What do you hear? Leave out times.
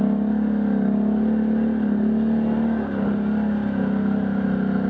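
Can-Am Outlander ATV engine running at a steady pace while riding.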